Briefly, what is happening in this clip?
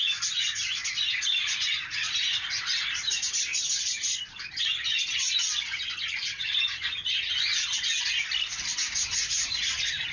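A flock of budgerigars chattering and chirping continuously.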